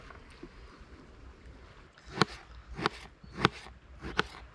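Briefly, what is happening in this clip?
Kitchen knife chopping vegetables on a plastic cutting board.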